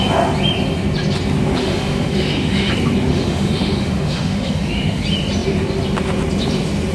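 Small birds chirping over and over in short notes, over a steady low hum of background noise.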